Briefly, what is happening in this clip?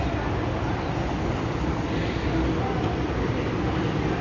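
Steady city street ambience: a constant low rumble of traffic and urban noise, with no distinct events standing out.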